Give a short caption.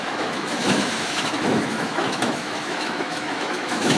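Automated lighter assembly and testing machinery running steadily with a mechanical clatter.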